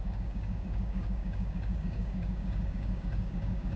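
Diesel locomotive engine running with a steady, low pulsing rumble as the locomotive creeps very slowly toward the level crossing.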